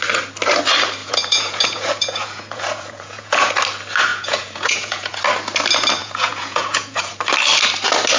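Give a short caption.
A small plastic box being cut to shape and handled.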